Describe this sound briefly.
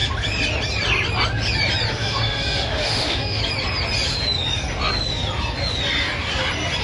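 Many caged birds, parrots among them, calling at once: a dense, overlapping mix of chirps, whistles and squawks.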